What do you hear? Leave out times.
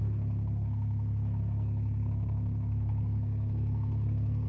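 Abra water taxi's diesel engine running under way.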